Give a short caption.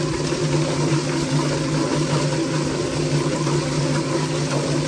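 A Yardbird drum chicken plucker running steadily: its electric motor hums as the spinning plate tumbles a chicken against the rubber plucking fingers. Water spraying into the drum splashes and hisses the whole time.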